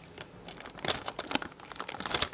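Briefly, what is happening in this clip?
Plastic packet of soft plastic fishing lures crinkling and crackling irregularly as fingers rummage inside it and pull a lure out.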